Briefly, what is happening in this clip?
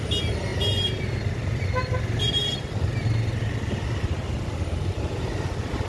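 Dense street traffic of motorcycles and cars, with engines running as a steady low hum.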